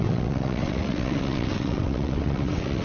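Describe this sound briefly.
Rescue helicopter in flight.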